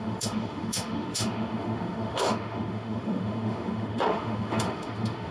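Casino chips clicking together as they are picked up off a craps table layout: about six sharp, separate clicks at uneven spacing, the loudest about two and a half seconds in. A steady low hum runs underneath.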